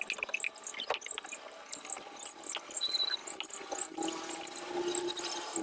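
Dry grass rustling and crackling against clay as handfuls are stuffed into clay pot nests, with a few sharp clicks in the first second or so. Small aviary birds chirp behind it, short high calls repeating about twice a second.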